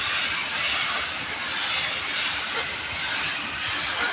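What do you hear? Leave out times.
Steady hiss of compressed air from a suction-feed paint spray gun.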